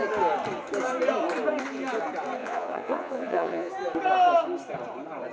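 Several voices talking and calling out over one another, words indistinct.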